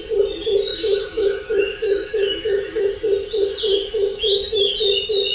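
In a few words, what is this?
animal call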